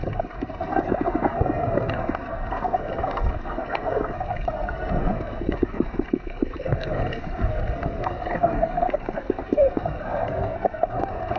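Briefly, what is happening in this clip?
Underwater gurgling and bubbling picked up by an action camera held below the surface while snorkeling over a reef. Clusters of rapid clicks come several times.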